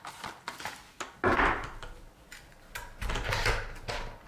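Handling noise from a DJI camera gimbal with a clamped external monitor being adjusted and stood on a wooden table: a series of plastic-and-metal clicks and knocks, the loudest about one and a half seconds in.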